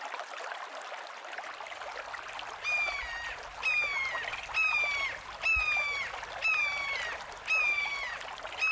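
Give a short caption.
A steady hiss of flowing water.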